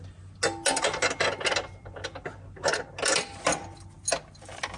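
Hand ratchet wrench clicking in short irregular bursts as a bolt is turned, with a few sharp metallic clicks and clinks.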